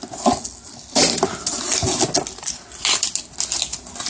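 Corrugated cardboard shipping box and its packing tape being handled: irregular crinkling, tearing and scraping, with a few sharp clicks, the loudest just under a second in.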